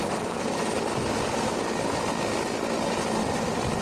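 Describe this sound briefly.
Police helicopter's rotor and turbine running loudly and steadily as it works a water bucket for firefighting.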